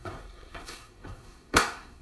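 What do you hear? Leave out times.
Dance steps in sneakers on a hardwood floor.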